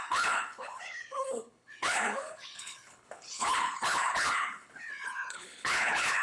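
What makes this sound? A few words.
dog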